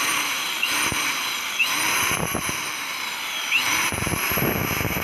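Forte 110 mm, 1230-watt electric cutter running with no blade fitted: a steady high-pitched motor whine at full no-load speed.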